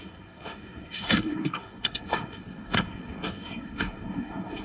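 A scattering of light clicks and knocks, with two louder knocks about a second and three seconds in.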